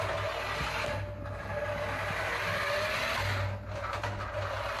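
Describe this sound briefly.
Small electric drive motor and gears of an RC car whirring as it drives over a hardwood floor. The whirr cuts out briefly again and again as the car stops and goes.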